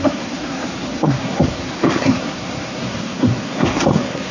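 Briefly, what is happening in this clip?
Saito FA-72 four-stroke model aircraft engine, converted to spark ignition, being flipped over by hand at the propeller.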